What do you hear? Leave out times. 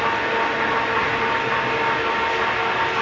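Steady mechanical running noise of machinery, an even hum with a steady whine held at one pitch.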